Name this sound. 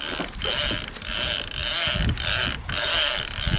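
mechanism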